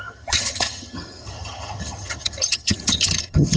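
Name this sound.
air rifle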